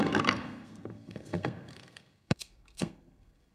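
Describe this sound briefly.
Wood being sawn.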